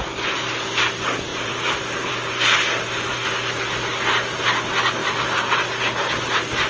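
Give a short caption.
Pet blow dryer blowing air over a wet dog's coat: a steady hiss of air over a constant motor hum, with a few soft knocks.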